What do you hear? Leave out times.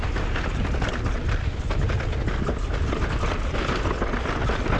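Wind buffeting the microphone of a mountain bike's ride camera, over the clatter and rattle of the bike on a rough dirt trail.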